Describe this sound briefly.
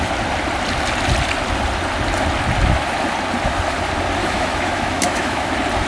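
Steady rush of a shallow river running over rocks, with wind rumble on the microphone.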